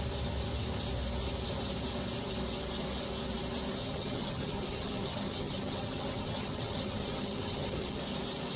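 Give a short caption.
Connecting-rod small-end bush boring machine running with a steady high-pitched whine over a steady hum.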